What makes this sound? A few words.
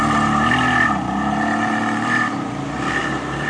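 car engine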